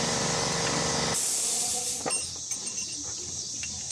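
An air compressor's motor running steadily shuts off about one and a half seconds in, with a short hiss of air released as it stops. Light metallic clinks of hand tools follow.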